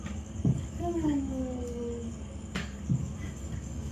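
A wooden rolling pin knocking on a wooden rolling board as a roti is rolled out: a sharp knock under a second in, another near three seconds, and a softer thump just after. About a second in there is a short voice-like sound falling in pitch, over a steady high chirring like crickets.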